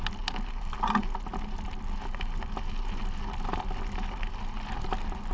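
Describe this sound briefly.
Steady noise of travel over a stony gravel track.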